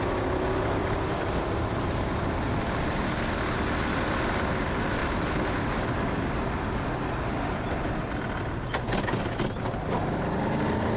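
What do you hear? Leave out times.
Motorcycle engine running under way with wind and road noise.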